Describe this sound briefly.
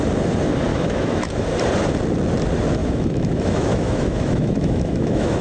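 Loud, steady rush of air from wingsuit flight, buffeting the body-mounted camera's microphone.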